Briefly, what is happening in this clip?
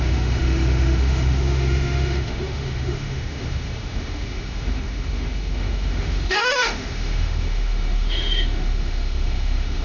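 Ashok Leyland 180 hp bus diesel engine running steadily on the move, heard from the driver's cab. Vehicle horns toot briefly now and then.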